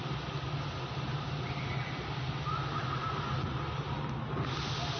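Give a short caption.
Steady open-air ambience from a high balcony: a constant low mechanical hum and drone, with faint distant voices.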